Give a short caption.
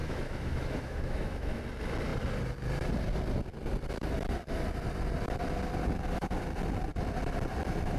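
BMW F900R's parallel-twin engine running while riding, with wind noise rushing over the microphone.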